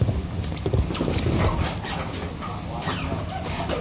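A group of otters scrambling and bouncing against a wall, with irregular thumps and scuffs of paws and bodies on the wall and floor mat. A short high squeak comes about a third of the way in.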